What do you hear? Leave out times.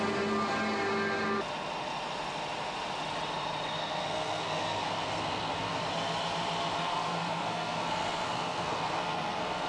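Class 60 diesel freight locomotive working past with a train of wagons: a steady engine drone over wheel and rail noise.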